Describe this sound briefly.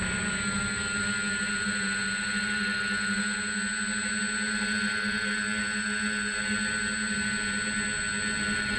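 Hexacopter's six electric motors and propellers running steadily in flight, heard up close from the frame: a whine of several pitches over a rushing noise. The pitch shifts slightly a couple of times as the throttle changes.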